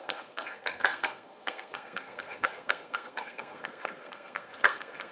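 Spoon stirring a thick yogurt-and-mayonnaise garlic sauce in a small white bowl, clinking against the bowl in quick, irregular taps, about three or four a second.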